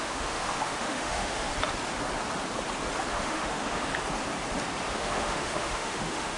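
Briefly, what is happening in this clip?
Sea water washing against the shore at high tide: a steady, even hiss with a few faint scattered ticks.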